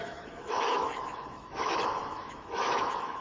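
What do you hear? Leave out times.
A man breathing hard through his mouth while sprinting in place.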